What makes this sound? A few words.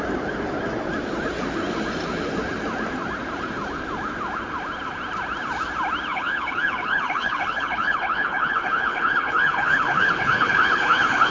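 ambulance siren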